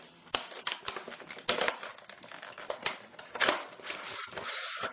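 Plastic packaging of an iPad case being worked open by hand: a run of irregular sharp clicks and crackles, with a longer rasping noise a little after four seconds in.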